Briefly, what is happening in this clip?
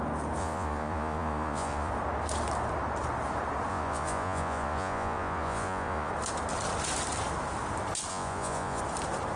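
Steady outdoor background hiss with a few scattered sharp snaps and rustles, as of footsteps through dry twigs and leaf litter in woodland undergrowth.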